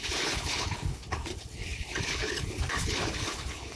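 Scattered light metallic clinks and knocks from hand work with metal tools and parts, over a steady low rumble.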